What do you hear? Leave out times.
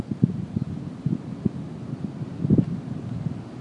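Wind blowing on the microphone.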